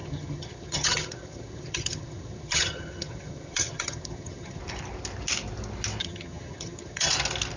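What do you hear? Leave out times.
Budgerigars' beaks biting and cracking seeds from a hand-held seed cookie.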